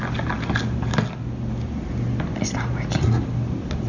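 Sped-up stirring: a metal spoon scraping and clicking in a plastic bowl of glue, in quick irregular ticks, with garbled sped-up voices and a steady low hum underneath.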